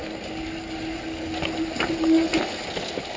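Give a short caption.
Mountain bike descending a dirt singletrack heard from a helmet camera: tyres rumbling and the bike rattling over bumps, with wind buffeting the microphone.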